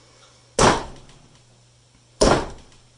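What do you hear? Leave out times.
A mallet smashing a cup of wet acrylic paint on a stretched canvas.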